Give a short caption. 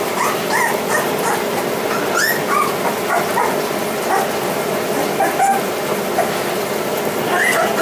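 Pit bull puppies whimpering: many short, faint, high-pitched squeaks and cries, repeated again and again.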